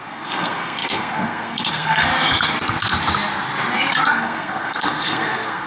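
Computer keyboard keys and clicks: a run of irregular, quiet key presses.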